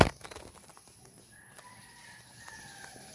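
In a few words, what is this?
outdoor ambience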